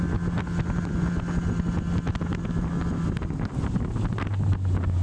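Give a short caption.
Yamaha 20 hp two-stroke outboard motor running at speed with water rushing past and wind on the microphone.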